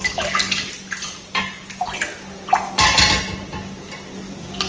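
Cubes of jelly sliding off a plate and dropping into a pot of thick milk: a run of small splashes and plops with light knocks of the plate, the biggest splash about three seconds in.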